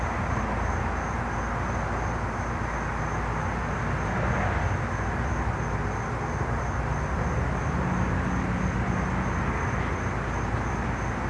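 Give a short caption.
Steady outdoor background hiss with a faint, evenly repeating high chirp of insects, likely crickets, throughout.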